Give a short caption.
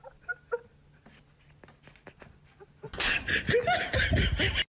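A person laughing in bursts.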